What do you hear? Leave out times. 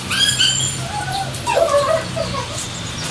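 Small birds chirping.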